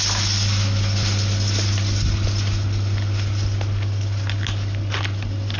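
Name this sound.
bead curtain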